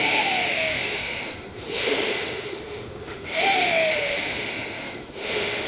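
A person breathing slowly and audibly in a yoga pose, four deep breaths of about a second and a half each, each with a faint falling whistle.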